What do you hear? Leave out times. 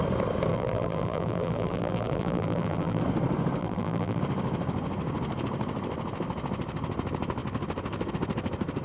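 Boeing Vertol CH-46 Sea Knight tandem-rotor helicopters flying low.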